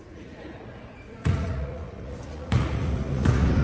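Basketball bounced on a hardwood gym floor before a free throw, a few single sharp bounces about a second apart, with the murmur of voices in the hall behind.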